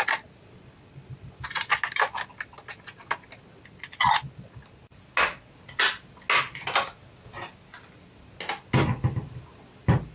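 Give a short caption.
Hard plastic clicks, taps and rattles as the plastic toy dog and its plastic doghouse base are handled and fitted together.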